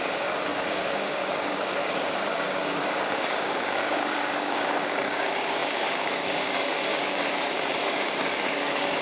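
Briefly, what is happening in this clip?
Motorised rug-beating machine running steadily as it is pushed over a rug.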